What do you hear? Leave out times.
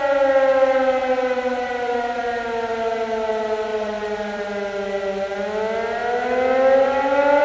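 A siren wailing.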